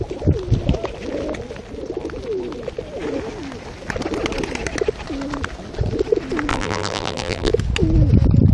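A flock of fancy pigeons cooing over and over, many short rolling calls overlapping, with scattered sharp ticks among them. A louder rushing sound builds up near the end.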